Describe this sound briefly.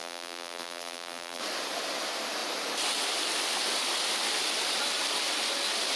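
Mountain stream running high after rain, rushing and splashing over boulders in small cascades: a steady rush of water.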